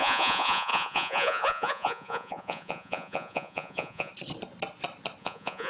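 Hearty laughter: a long run of quick bursts, about five a second, that gradually fade.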